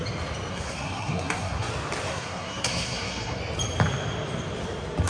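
Badminton rally: racket strikes on the shuttlecock as sharp cracks about once a second, the loudest about two-thirds of the way through. Court shoes squeak in short high chirps on the floor between the strikes.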